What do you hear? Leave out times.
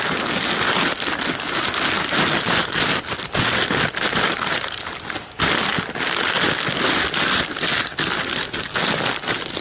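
A plastic tarp rustling and crinkling as it is folded up by hand, with many sharp crackles as the sheet is creased and pressed down.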